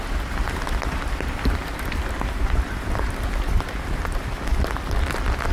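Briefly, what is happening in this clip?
Steady rain falling, with many sharp ticks of close drops over an even hiss. There are a few low thuds.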